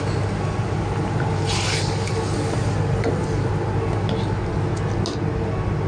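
Metal ladle stirring and scraping chicken drumsticks through wet curry paste in an aluminium wok, with a few light clinks of the ladle against the pan in the second half, over a steady low hum.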